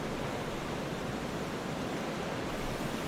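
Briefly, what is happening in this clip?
Steady rush of a river flowing over rocks.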